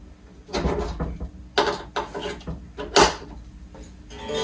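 Peavey Standard Mark III amplifier putting out scratchy crackles and a sharp, loud pop about three seconds in while its controls are worked. Near the end a guitar chord starts ringing out through the amp and sustains.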